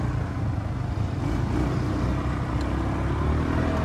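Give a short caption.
Quad bike (ATV) engines running steadily on the move along a dirt track, with rolling tyre and road noise.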